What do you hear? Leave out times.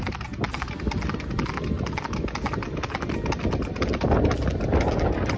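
Several horses trotting on a paved road: a fast, continuous clip-clop of many hooves, one horse very close, over a low rumble.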